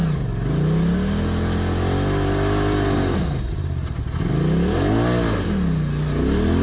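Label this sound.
UTV engine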